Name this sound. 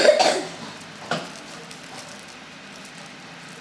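cough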